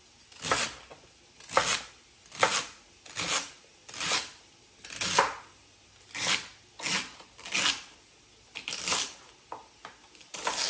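Chef's knife slicing through celery stalks onto a cutting board: about a dozen crisp crunching cuts at a steady pace of roughly one a second.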